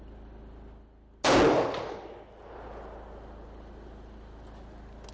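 A single shot from a scoped Thompson/Center Contender single-shot pistol about one and a half seconds in, its report ringing on for about a second before dying away. A generator runs with a steady hum underneath.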